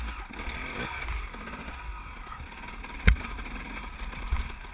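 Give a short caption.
Dirt bike engine revving up and down over and over as the bike climbs over rocks and mud, under a heavy low wind rumble. Sharp knocks of the bike striking rocks.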